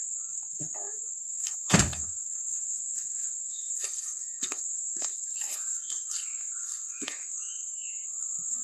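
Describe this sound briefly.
Steady high-pitched chirring of insects in the surrounding grass and trees.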